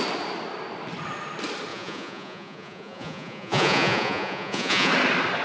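A squash ball struck by rackets and smacking off the court walls. Each sharp crack has a long echo, and the two loudest come about four seconds in and again a second later.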